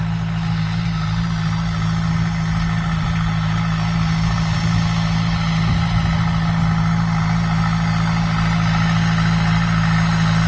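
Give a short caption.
Tractor's diesel engine running steadily under load as it pulls a mounted seed drill across the field, growing steadily louder as the tractor approaches.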